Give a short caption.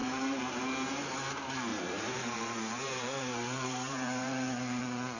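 Off-road motorcycle engine revving hard under load as the bike climbs a very steep dirt slope.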